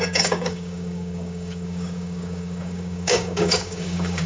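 A steady low electrical hum with a few sharp clicks: a short cluster right at the start and two more about half a second apart a little past three seconds in.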